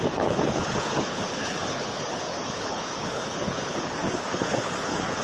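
Rough storm surf breaking and washing onto the shore as a steady rushing roar. Wind gusts buffet the microphone in the first second or so.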